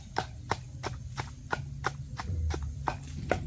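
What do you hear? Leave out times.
Food preparation in a mortar.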